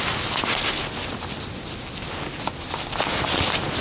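Foundation paper and cotton fabric pieces being handled and arranged by hand: soft rustling and crinkling with scattered light ticks, busier near the end.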